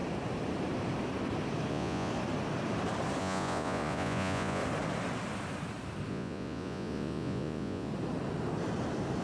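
Ocean surf: breaking waves and whitewater washing in a continuous roar that swells louder about three and a half seconds in, then eases.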